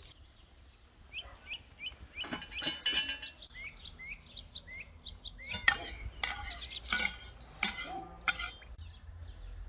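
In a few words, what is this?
frying food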